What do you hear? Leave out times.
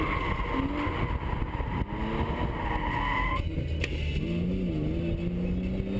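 BMW M3 engine heard from inside the cabin, revving hard, climbing and dropping in pitch again and again through the slides. The tires squeal in long drawn-out squeals several times as the car drifts.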